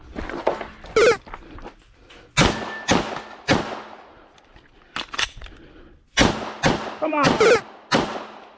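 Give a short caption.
Glock 17 9mm pistol fired in several quick strings of shots, some twenty or more in all, with short pauses between the strings.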